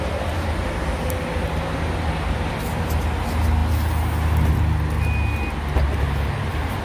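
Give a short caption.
Steady low rumble of traffic noise.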